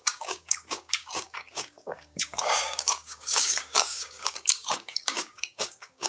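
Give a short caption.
Close-miked chewing and crunching of kimchi, with a few loud slurps of clam soup broth from a spoon.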